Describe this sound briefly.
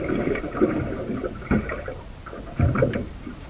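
Water lapping and slapping against the hull of a small drifting fishing boat, with irregular knocks and thumps.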